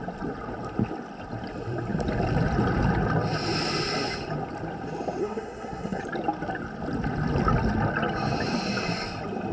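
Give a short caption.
A scuba diver breathing through a regulator underwater.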